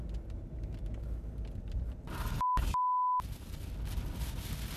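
Moving vehicle with a low road-and-engine rumble. About two and a half seconds in, the audio drops out for two steady single-tone bleeps, one short and one longer, of the kind dubbed over a swear word. A rougher hiss of wind and rain on the vehicle follows.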